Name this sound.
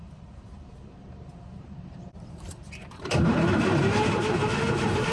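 diesel engine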